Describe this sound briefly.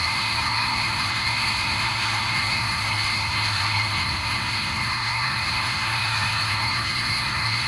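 Gas-powered ice auger running steadily at high speed while drilling through the ice.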